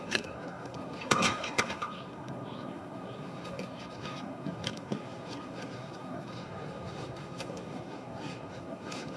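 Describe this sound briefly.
Steel spade and digging fork clinking.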